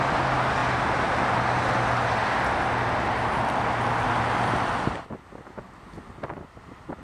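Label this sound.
traffic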